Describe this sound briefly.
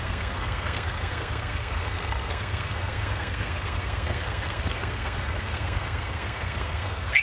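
Steady background hiss with a low rumble underneath.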